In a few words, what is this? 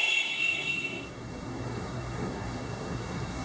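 ambient noise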